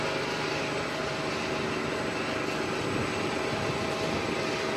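Snack-making production machinery running steadily, a loud, even mechanical whir.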